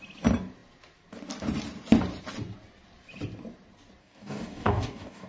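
Handling noise from a light-bulb fixture being fitted to a cardboard box: irregular knocks and rustles of a metal strap and the cardboard, the sharpest about one and a half seconds in.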